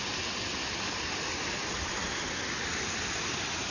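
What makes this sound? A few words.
weir water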